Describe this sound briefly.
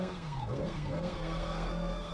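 Lada VFTS race car's fully forged 1.6-litre four-cylinder engine, heard from inside the stripped cockpit, revving hard up and down repeatedly while lapping a track. Brief breaks in the note.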